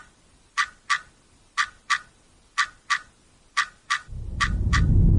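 Clock ticking in pairs, tick then tock, about one pair a second over near silence. From about four seconds in, a low rumble swells up and grows louder beneath the ticks.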